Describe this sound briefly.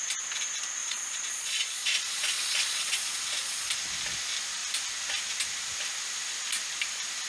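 Hydraulic disc brake lever being squeezed and released by hand, giving a series of sharp, irregular clicks over a faint steady high hiss.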